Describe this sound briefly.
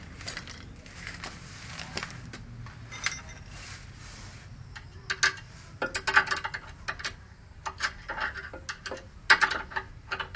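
Wrench clicking and clinking against metal in irregular clusters of short clicks while the nut of a new front stabilizer link on a Ford EcoSport is tightened.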